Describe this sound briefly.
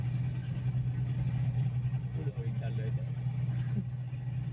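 Diesel engine of a New Holland 8060 rice combine harvester running steadily as the machine is driven along a road, a loud, unbroken low drone.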